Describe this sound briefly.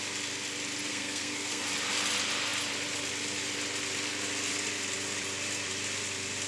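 Small gasoline engine of a walk-behind rotary lawn mower running steadily while mowing grass.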